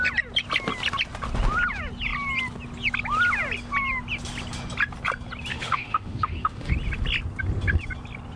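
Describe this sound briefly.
A group of young Silkie chickens peeping and clucking, many short high chirps that slide up or down in pitch, over scattered knocks and rattles.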